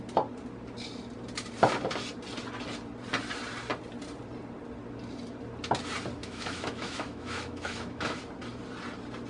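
A hand scrapes and scoops dry ground seasoning across a metal baking sheet into a small blender cup, with scattered light clicks and knocks of the cup against the tray, the strongest about one and a half seconds in. A steady low hum runs underneath.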